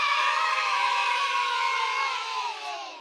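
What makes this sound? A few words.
children cheering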